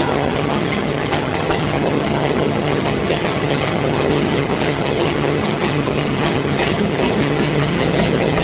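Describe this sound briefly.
Passenger train running along the track, heard from a moving coach: a steady rumble with quick wheel clicks over the rails.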